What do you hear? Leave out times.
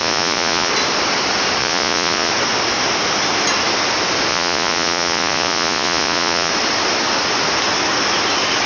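Steady rushing of flowing water, an even unbroken noise with no distinct plough or animal sounds standing out.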